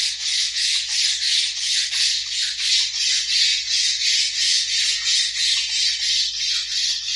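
Rhythmic scrubbing in a metal bowl, an even rasping stroke about three times a second.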